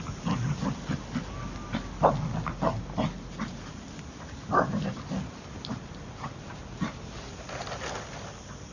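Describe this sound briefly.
Kerry Blue Terrier playing.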